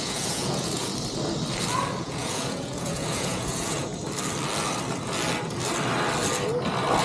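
Metal safety-harness gear (pulley and carabiners) clicking and rattling as it runs along the overhead steel cable of a hanging canopy bridge, in irregular clicks.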